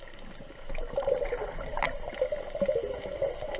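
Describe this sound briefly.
Muffled underwater sound picked up through an action camera's waterproof housing.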